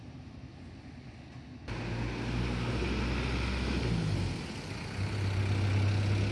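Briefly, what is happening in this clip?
Kotoden 700-series electric train rolling slowly into the station.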